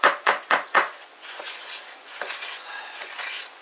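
A wooden spoon beating cake batter in a plastic mixing bowl, knocking against the side of the bowl about four times a second for the first second, then quieter stirring and scraping.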